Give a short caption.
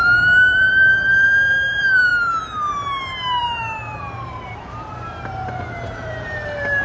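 Police siren on a slow wail: the pitch climbs quickly, holds briefly.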